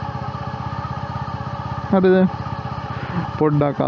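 A motorcycle engine idling, its firing pulses steady and even with no revving.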